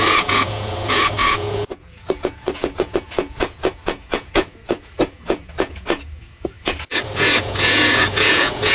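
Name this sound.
file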